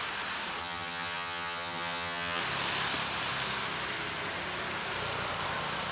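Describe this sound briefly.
Steady rain falling, an even hiss that swells briefly a few times.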